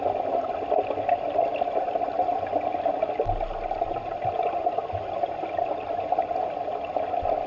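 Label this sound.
stream water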